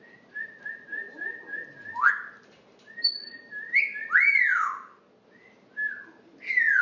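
African grey parrot whistling. It starts with a run of about six short, even notes, then gives loud swooping whistles that rise and fall, and ends with a long falling whistle near the end.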